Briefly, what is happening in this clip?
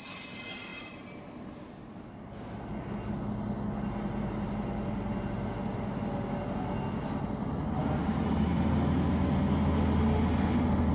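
ÖBB class 2143 diesel-hydraulic locomotive: first a loud rumbling run on the rails.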